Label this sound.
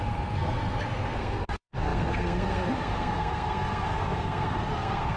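motor drone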